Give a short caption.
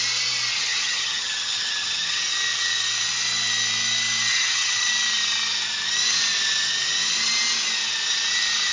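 Small indoor RC helicopter's electric motor and rotor whining steadily in flight.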